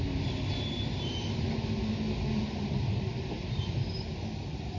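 Rubber-tyred Paris Métro Line 1 train running at speed, heard from on board: a steady low rumble, with a few faint, brief high squeals about a second in.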